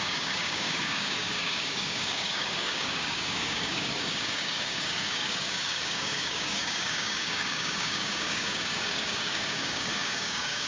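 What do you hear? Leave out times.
Gas-fired engine fire on an aircraft fire-training prop burning with a steady rushing hiss of gas-fed flame.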